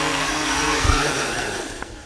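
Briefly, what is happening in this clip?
Small quadcopter drone's electric motors and propellers humming as it touches down.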